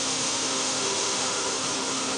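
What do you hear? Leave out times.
Electric posho mill (a hammer mill driven by an electric motor) running steadily while grinding maize into flour.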